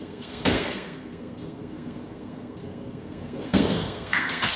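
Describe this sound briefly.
A few irregular knocks and thuds.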